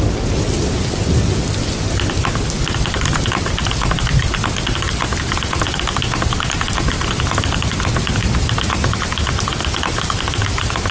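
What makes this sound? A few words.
keyboard typing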